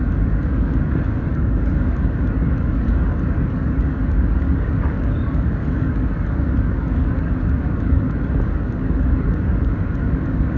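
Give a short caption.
Small stepper motor running continuously as it steps a clock hand around, giving a steady low buzz.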